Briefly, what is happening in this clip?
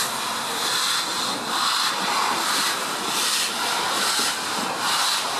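Steam locomotive, BR Standard Class 4 tank No. 80072, pulling away slowly.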